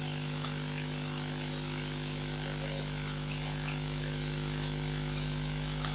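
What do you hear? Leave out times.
Steady electrical mains hum with several constant tones over an even hiss, with a few faint scattered ticks.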